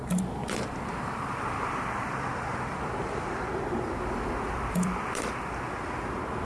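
Two pairs of sharp knocks of softballs being struck, about half a second in and again about four and a half seconds in. In each pair the two knocks come less than half a second apart, and the first carries a short low thud. Under them is a steady wash of outdoor noise.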